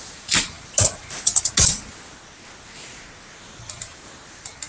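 Typing on a computer keyboard: a quick run of sharp keystrokes in the first two seconds, then a few faint taps near the end.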